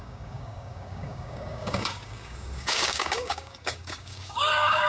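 A person falling: a knock about two seconds in, then a loud crash with cracking about a second later, followed by a few smaller clatters. Near the end a man starts screaming in pain from the injury of the fall.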